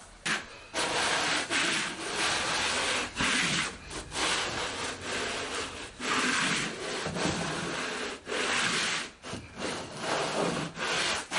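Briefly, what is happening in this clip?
Repeated scraping strokes of a notched trowel spreading thinset mortar, each stroke separated by a short pause.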